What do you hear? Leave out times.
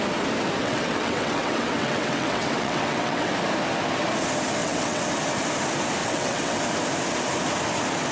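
Smart Cyclone automatic car wash machine running with a steady rushing noise.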